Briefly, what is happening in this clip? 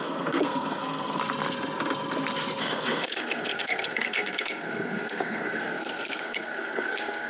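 Irregular clicks and light metallic knocks of copper pipe and fittings being handled and pushed together, over a faint steady hum.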